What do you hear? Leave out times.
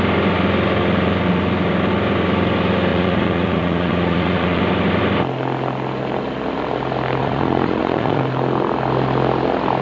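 Light aircraft's propeller engine droning steadily at climbing power, heard from the cockpit.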